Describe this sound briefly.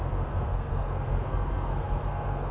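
Steady low vehicle engine hum mixed with road traffic noise.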